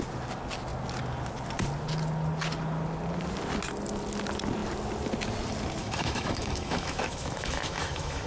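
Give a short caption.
Ice axes and crampons striking ice and crusted snow during an ice climb lead: a string of sharp, irregular picks and kicks, some much louder than others, with climbing gear clinking. A low steady hum runs underneath.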